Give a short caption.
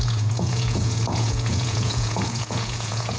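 Shallots and curry leaves sizzling in hot oil in a kadai with mustard seeds and dried red chillies, stirred with a spatula: a steady hiss broken by frequent scrapes and small pops. This is the tempering (thalippu) being fried until the shallots turn light brown.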